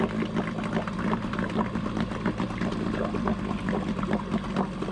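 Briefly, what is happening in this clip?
Mariner 8 hp outboard, a Yamaha-built two-cylinder two-stroke, running steadily at idle just after an easy pull start from long storage.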